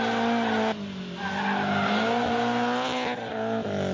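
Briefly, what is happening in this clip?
Mercedes 190E 2.5-16 Evo I race car's naturally aspirated four-cylinder engine revving hard, its pitch climbing and dropping again and again through throttle blips and gear changes, with tyres squealing at times.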